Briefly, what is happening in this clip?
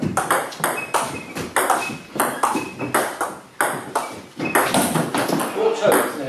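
Table tennis rally on a Cornilleau 740 table: the ball clicks back and forth off the bats and the table top in a quick, even rhythm.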